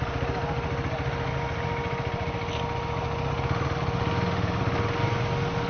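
Motorcycle engine running at a steady pace, a fast even pulse with no revving, with a faint steady tone above it.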